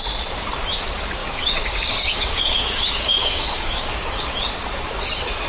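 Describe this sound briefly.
Many birds chirping and calling, short high calls coming in clusters one after another, over a steady background hiss.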